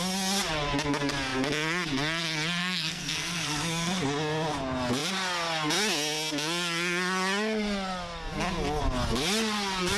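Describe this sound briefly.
Dirt bike engine revving hard on a motocross track, its pitch repeatedly climbing and dropping as the bike accelerates and rolls off.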